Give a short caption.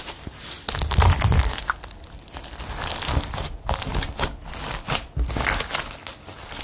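Hands squeezing and kneading bead-filled glitter slime, a dense, near-continuous crackle of small clicks and squelches.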